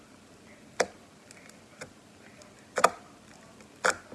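Slime with foam beads being pressed and poked by a thumb, giving four sharp pops about a second apart.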